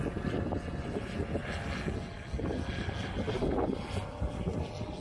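Small propeller plane flying low overhead, its engine making a steady drone.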